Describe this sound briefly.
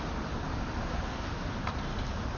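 City street traffic.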